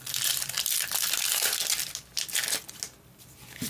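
Foil Pokémon booster pack wrapper being torn open and crinkled by hand: a dense crackling that lasts about two and a half seconds, then dies down to a few small rustles.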